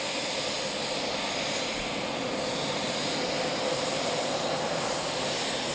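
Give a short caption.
Eurofighter Typhoon jet engines running at taxi power: a steady, loud jet rush with a high whine.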